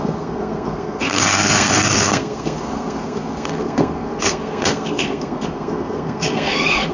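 MIG welder arcing on steel: one burst about a second long, then several short zaps as the weld is laid in short stitches.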